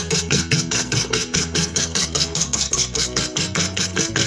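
Wire balloon whisk beating a runny egg-and-cacao batter in a stainless steel bowl, the wires clicking and scraping against the metal side in a quick, even rhythm of about six strokes a second.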